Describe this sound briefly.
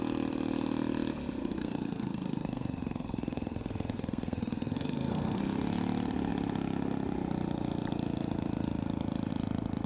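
O.S. 1.20 four-stroke model engine in a Top Flite P-51 Mustang RC plane running steadily.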